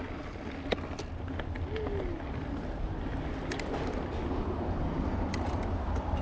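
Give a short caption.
Mountain bike riding fast down dirt singletrack: wind rushing over the handlebar camera's microphone and the tyres rolling on dirt, with many sharp clicks and rattles from the bike over bumps.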